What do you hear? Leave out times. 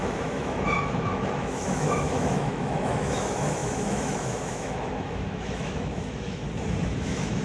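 Bombardier T1 subway train running at speed, heard from inside the car: steady wheel-on-rail noise under a constant motor hum.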